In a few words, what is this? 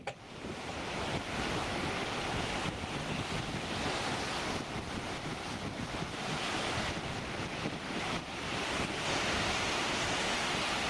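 surf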